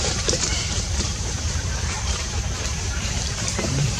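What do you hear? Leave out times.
Forest ambience: a steady high-pitched drone.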